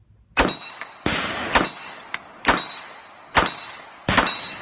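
Semi-automatic AR-style rifle firing five loud shots at a steady pace of roughly one a second, starting about half a second in, with a softer bang between the first two. Several shots are followed by a brief high metallic ring.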